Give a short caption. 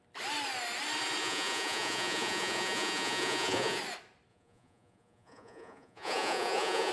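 Cordless Milwaukee drill running at speed in two long runs.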